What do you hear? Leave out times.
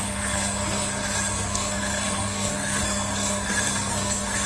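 Electric drum coffee sample roaster running steadily with a low motor and fan hum and a faint regular pulse, as the beans tumble through the late stage of the roast just before first crack.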